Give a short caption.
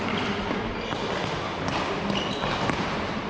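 Play in an indoor sports hall: a few sharp hits and short high shoe squeaks on the court floor over the hall's steady background noise.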